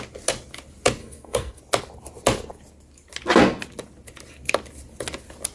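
Small screws and a precision screwdriver clicking against the plastic bottom cover of a ThinkPad T460 laptop as the screws are set and driven back in. About nine irregular sharp clicks, the loudest about three and a half seconds in.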